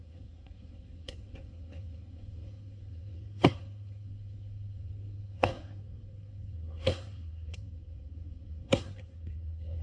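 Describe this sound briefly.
A Council Tool Boy's axe with a 2.25 lb Dayton-pattern head chopping into a box elder log.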